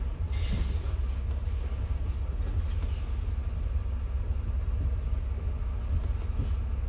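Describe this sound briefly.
Low, steady rumble of a city bus's engine and tyres heard from inside the passenger cabin, with scattered rattles and knocks from the bodywork.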